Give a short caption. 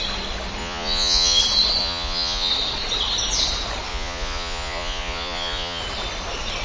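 Rainforest ambience: several birds calling on and off in short, high, mostly falling chirps over a steady, even background hiss.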